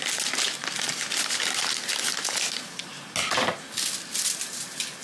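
Plastic packaging crinkling and rustling as it is handled, with a louder crackle a little over halfway in.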